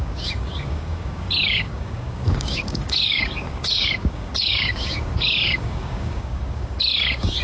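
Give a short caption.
A small songbird giving single sharp chirps, each falling quickly in pitch.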